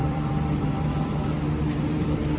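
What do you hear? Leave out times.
A steady low mechanical hum with a constant pitch.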